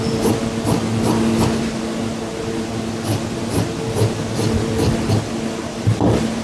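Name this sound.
scissors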